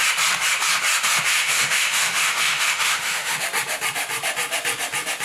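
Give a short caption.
Sandpaper rubbed by hand over the wooden parts of an old manual coffee grinder in quick, even back-and-forth strokes.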